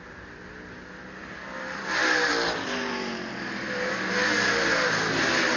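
A field of IMCA late model race cars with V8 engines running hard. The sound grows suddenly louder about two seconds in as the pack comes down the straight and passes close by, with several engine notes rising and falling over one another.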